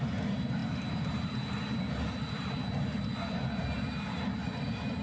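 Loud, steady low rumble of machinery, with a faint high steady tone above it, unchanging throughout.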